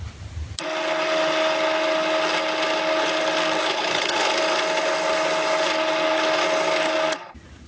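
Drill press running with a 3/16-inch bit, widening the top of a drilled screw hole in steel bar stock: a steady hum with a high cutting noise over it. It starts about half a second in and cuts off abruptly near the end.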